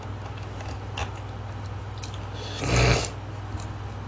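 Steady low hum with a few faint computer mouse clicks. About two and a half seconds in, a short, loud exhale close to the microphone.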